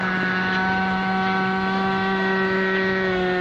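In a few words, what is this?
model airplane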